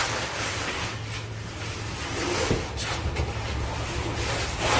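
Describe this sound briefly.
Large sheets of cardboard being handled and pushed into place.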